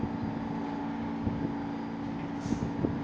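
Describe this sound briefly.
Subway train standing at the platform, its cars giving off a steady mechanical hum with a few short knocks and clicks.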